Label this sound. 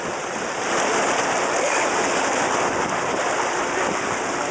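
boat engine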